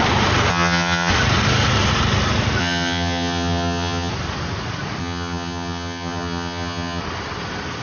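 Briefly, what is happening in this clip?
A road vehicle passes.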